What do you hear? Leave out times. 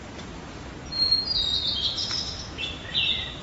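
Wild songbirds calling in woodland.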